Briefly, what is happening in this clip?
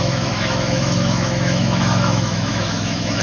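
A motor running with a steady low hum.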